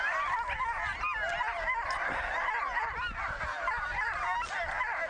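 A sled dog team yelping and yipping in a constant excited chorus, many dogs' voices overlapping, the usual clamour of dogs held in the start chute and eager to run.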